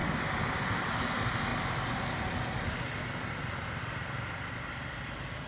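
Road traffic on a rural road: motorbike and truck engines going by as a steady low rumble that slowly fades.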